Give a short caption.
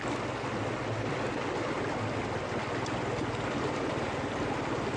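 River water rushing steadily over rocks, with a few faint clicks.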